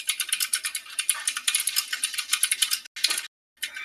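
Rapid typing on a computer keyboard: a dense run of key clicks, broken by two short pauses near the end.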